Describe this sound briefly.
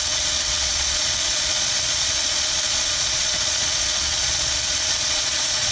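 Cordless drill running steadily at high speed, turning a boring tool that cuts out the cylinder opening of a GY6 scooter engine's aluminium crankcase, fed slowly.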